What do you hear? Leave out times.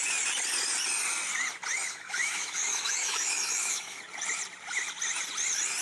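Traxxas Bandit electric RC buggy's motor whining, rising and falling in pitch with the throttle, over the hiss of its tyres on loose sand as it drifts.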